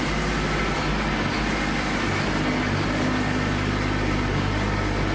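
Compact tractor with a front loader, its engine running steadily as it drives across the barn floor.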